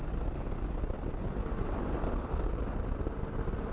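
Wind rushing over the camera microphone on a Bajaj Dominar 400 motorcycle at speed, with the bike's single-cylinder engine running steadily beneath it.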